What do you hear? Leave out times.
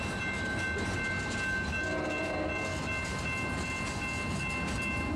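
Freight train rolling past at close range, wheels rumbling and clacking over the rail joints. Underneath runs a steady high ringing of several tones held through the whole stretch, with short lower tones now and then.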